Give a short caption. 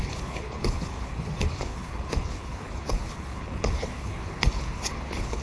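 Trampoline being bounced on.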